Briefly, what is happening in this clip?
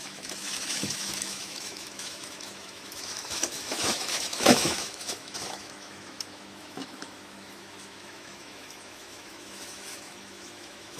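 Clear plastic wrapping crinkling and rustling as the fan's packaged parts are handled, with a few sharp clicks and knocks.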